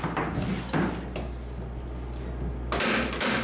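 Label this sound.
staple gun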